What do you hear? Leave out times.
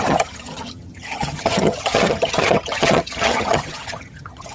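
Water being bailed from the bottom of a small boat with a plastic jug: repeated scoops, sloshing and trickling, with splashes as the water is dumped, coming in irregular bursts.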